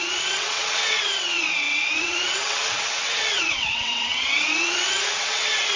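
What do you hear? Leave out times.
Corded electric drill boring a deep hole into the timber of a wooden boat's shaft log with a long bit, drilling for half-inch drift bolts. The motor whines steadily.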